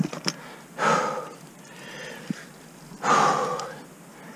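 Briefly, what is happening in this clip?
An ice climber breathing hard.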